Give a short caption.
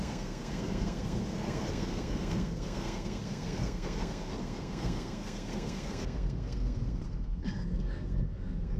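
Hurricane-force tropical cyclone wind and driving rain buffeting a car, heard from inside the cabin: a loud, steady rush with a deep rumble.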